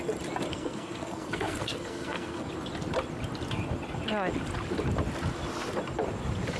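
Wind on the microphone over a steady outdoor noise with a faint steady hum, and small scattered clicks and rustles as a green mesh fish trap is shaken out over an aluminium basin.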